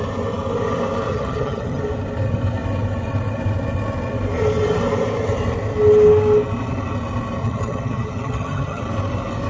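Handheld gas torch on a Worthington fuel cylinder burning steadily while it heats the burner pot of a waste-oil heater to light the diesel in it. A brief, louder steady tone comes about six seconds in.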